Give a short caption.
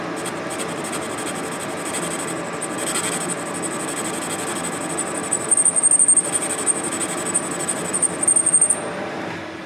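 Metal lathe taking a slow interrupted cut with a brazed carbide tool on a Baldor grinder guard's bearing cap.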